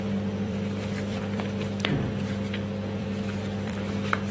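Steady low hum with a few faint, soft clicks from a crochet hook and yarn being worked through stitches.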